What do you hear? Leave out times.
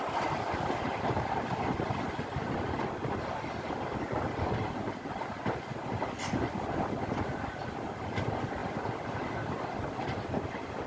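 Passenger train running at speed, heard from a coach window: a steady rumble and rush with the wheels clicking over rail joints.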